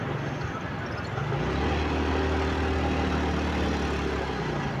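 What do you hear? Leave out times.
Motorcycle engine running steadily while riding, over a constant rushing road and wind noise.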